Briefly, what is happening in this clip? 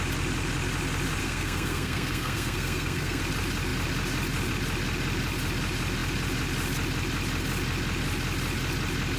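A steady low engine hum, as of a vehicle idling, with no change in pitch or level.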